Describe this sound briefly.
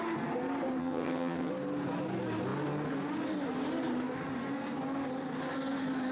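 Modified sedan race cars racing on a dirt speedway: several engines running at once, their pitch rising and falling as they rev through the turns and back off.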